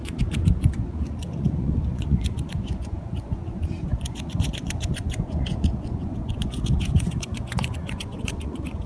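Gray squirrel chewing a piece of food held in its paws: a quick, irregular run of small crisp crunching clicks.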